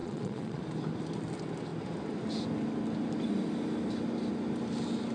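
Car engine and road noise heard from inside the cabin of a car driving along a winding road. A steady engine drone comes in about two and a half seconds in and holds, over a continuous low rumble.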